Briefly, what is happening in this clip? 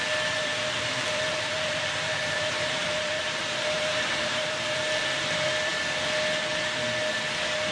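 HO-scale model freight train of autorack cars running past on the track: a steady whirring rolling noise with a constant thin hum over it.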